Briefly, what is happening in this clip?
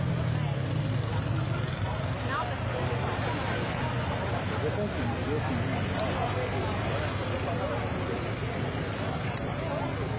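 ATV engine revving and labouring as the quad churns through a mud pit, its note rising and falling. Spectators talk over it throughout.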